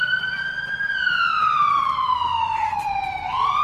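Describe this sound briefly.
Wailing siren.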